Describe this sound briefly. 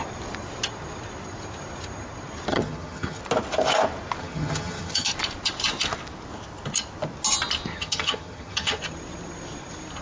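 Metal clinks, knocks and rattles of wrenches and a new alternator being handled and seated into its mounting bracket.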